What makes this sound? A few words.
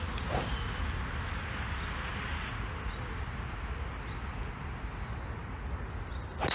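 golf club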